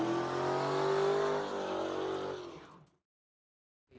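Car engine held at high revs during a burnout, its pitch rising slightly and then easing, fading out about three seconds in.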